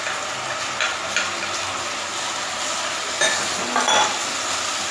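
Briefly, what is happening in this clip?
Chicken pieces and chopped onion sizzling in hot oil in a stainless-steel pot, a steady hiss.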